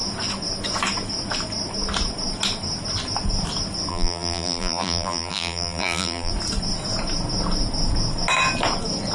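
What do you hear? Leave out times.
A cricket trilling steadily at a high pitch, over eating sounds: fingers working rice on metal plates, chewing, and light clinks of metal dishes.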